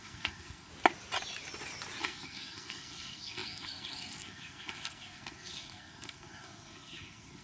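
Birds chirping, among them a quick run of high chirps in the middle. A few sharp clicks come from raw fish pieces being handled against a steel plate, the loudest about half a second in.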